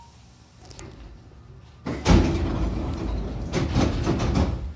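Hankyu train's double-leaf sliding passenger doors opening at a station stop: a sudden loud rush of noise starts about two seconds in, with a few knocks as the leaves slide apart, and dies away near the end.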